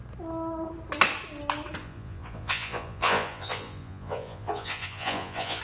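A young child's voice gives a few short sung notes, then irregular sharp crackles and clicks follow as a thin clear plastic bottle is crumpled and handled. The crackles come thickest near the end.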